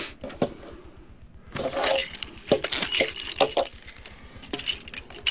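Clear plastic packaging crinkling and small parts clicking and knocking as they are handled, in three spells of rustling, over a steady low rumble.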